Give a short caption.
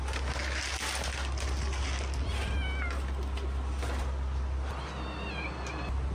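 Cats meowing.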